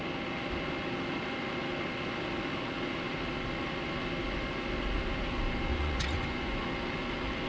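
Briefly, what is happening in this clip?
Electric fan running with a steady whirring hum made of several fixed tones. A few light clicks and two dull knocks come from wires and tools being handled.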